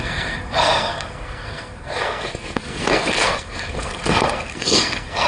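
Short breaths and sniffs from a man at work, with a single sharp knock about three seconds in.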